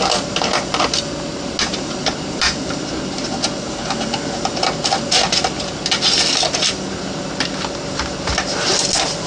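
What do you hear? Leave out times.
Irregular clicks, taps and scrapes as an external hard drive enclosure is taken apart with a screwdriver: screws being turned out and the metal casing pieces handled and slid apart, over a faint steady hum.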